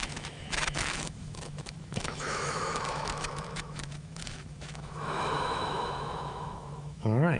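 A man breathing slowly and audibly in a held yoga stretch: two long breaths of about two seconds each, over a steady low hum. A brief voiced sound comes near the end.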